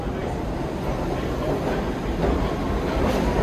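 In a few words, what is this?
subway train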